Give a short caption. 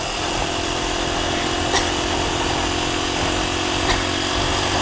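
Enduro motorcycle engine running under way, its note climbing slowly through long stretches and breaking off briefly a few times.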